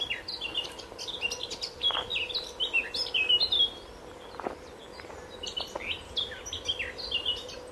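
A songbird singing in the trees: quick runs of short, high notes that pause for about two seconds midway, then start again.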